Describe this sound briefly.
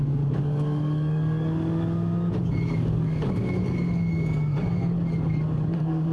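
Ford Fiesta R5+ rally car's turbocharged 1.6-litre four-cylinder engine at full effort, heard from inside the cabin. The engine note climbs and drops back sharply several times as the car accelerates up through the gears, over a steady loud drone, with scattered sharp clicks.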